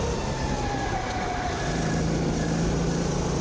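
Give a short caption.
Sodi RT8 rental go-kart engine at racing speed, heard from the kart itself. Its pitch climbs on the straights and falls back each time the driver lifts for a corner, several times over.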